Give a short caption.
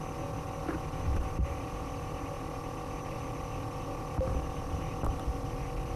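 Computer cooling fan humming steadily as the machine compiles under heavy CPU load, with a few faint clicks.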